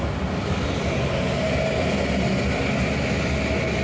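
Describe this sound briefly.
Steady street traffic hum from cars on a city street, with a car engine close by.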